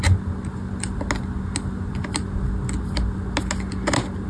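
Scattered small clicks and taps of a flat-blade screwdriver working at the handle-retaining screw in the plastic body of a Zebco 33 spincast reel, with one louder click about four seconds in.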